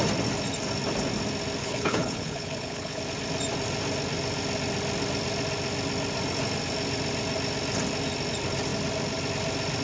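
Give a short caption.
An engine idling steadily, with a steady high whine over it and a few light knocks scattered through.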